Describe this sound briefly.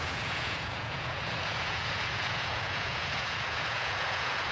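Three-engined McDonnell Douglas MD-11 jet airliner just after touchdown on a wet runway.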